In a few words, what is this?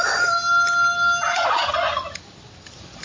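rooster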